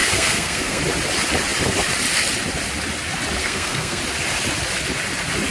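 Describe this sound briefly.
Wind buffeting the microphone over water rushing and splashing along the hulls of a Windrider 17 trimaran under sail, coming in irregular surges.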